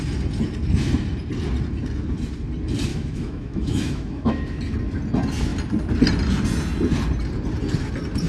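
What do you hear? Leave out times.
Pakistan Railways passenger coaches rolling past during a shunting move, being backed along the station track: a steady rumble with irregular sharp clicks of wheels passing over rail joints.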